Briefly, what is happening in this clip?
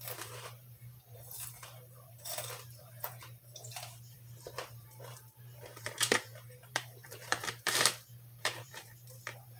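A person chewing and eating sweet potato fries close to the microphone: many short, irregular clicks and mouth sounds over a steady low hum. One sharp click late on is the loudest.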